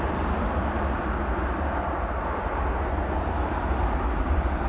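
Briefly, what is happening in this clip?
Airbus A321-231 airliner's twin IAE V2500 turbofan engines running steadily as it taxis onto the runway.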